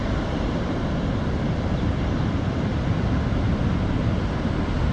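Water pouring from the open spillway gates of a concrete dam into the river below: a loud, steady rushing roar.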